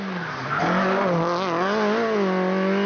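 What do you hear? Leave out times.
Citroen Nemeth AX Sport hillclimb car, an up-to-1600 cc racing engine, revving hard as it comes up to the camera.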